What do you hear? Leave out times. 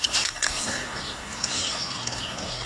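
Footsteps and movement in dry leaf litter and twigs: a few sharp cracks and crackles.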